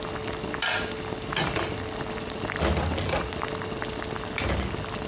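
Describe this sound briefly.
Chicken pieces frying in a pan, sizzling and bubbling steadily. A spatula clicks and scrapes against the pan now and then as the pieces are stirred. A steady faint hum sits underneath.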